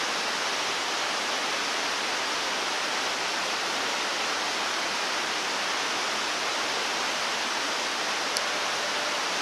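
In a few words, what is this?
river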